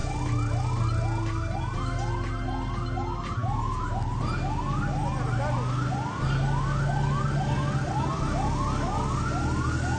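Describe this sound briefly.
Police siren sounding continuously.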